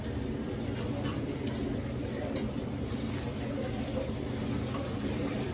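Steady low rumble of a hibachi grill's exhaust hood fan over food sizzling on the flat-top griddle, with a few light clicks of the chef's spatula.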